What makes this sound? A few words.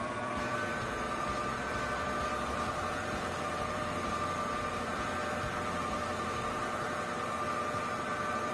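stand mixer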